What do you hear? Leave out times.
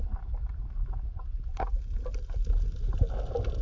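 Underwater ambience heard through a submerged action camera: a steady muffled low rumble of moving water, with faint scattered clicks and bubbling from the divers' movements.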